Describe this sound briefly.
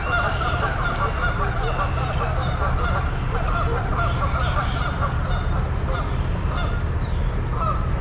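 Many geese honking without pause, their calls overlapping. These are nesting geese riled up by pelicans.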